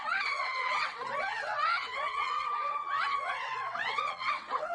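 Several women screaming and squealing excitedly, their voices overlapping with laughter; one long, held squeal in the middle.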